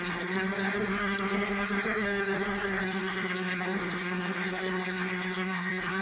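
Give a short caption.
Small rechargeable electric motor and propeller of a Yellow Bee RC trainer airplane, heard close up from the onboard camera, running with a steady high hum. The pitch rises and dips a little a few times.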